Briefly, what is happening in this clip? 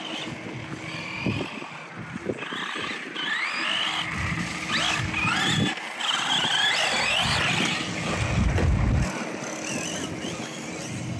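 RC cars racing around a track, their motors whining up and down in pitch as they accelerate and brake, several at once. Bursts of low rumble come and go underneath.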